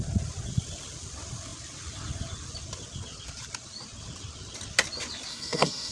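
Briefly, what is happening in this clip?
A motor vehicle passing by.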